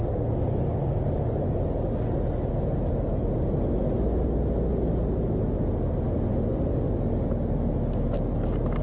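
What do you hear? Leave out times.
Steady low rumble of boat engines as a motor yacht is towed along a canal by tugs.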